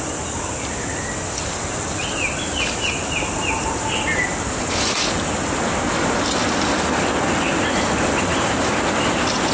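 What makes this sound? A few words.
insects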